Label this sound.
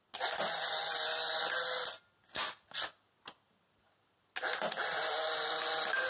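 camera motor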